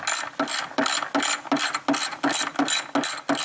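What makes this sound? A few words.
ratchet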